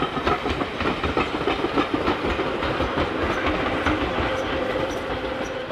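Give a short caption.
Steam locomotive hauling a train of coaches passing by, its exhaust beats and wheels clattering over the rail joints. It grows louder as it approaches and fades as it draws away.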